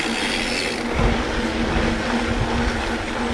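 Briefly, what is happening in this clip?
A small motor running with a steady whine, under heavy low wind rumble and buffeting on the microphone.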